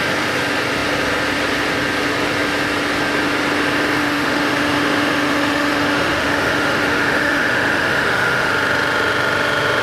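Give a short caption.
Sunnen HBS-1300 cylinder-head resurfacing machine running steadily while its table feeds an aluminium cylinder head under the cutter. A constant mechanical hum with held whining tones.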